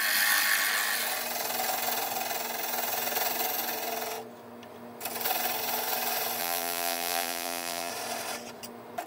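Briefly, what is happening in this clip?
A turning tool cutting a spinning wood blank on a wood lathe, roughing the square blank round, with a continuous scraping, shaving noise.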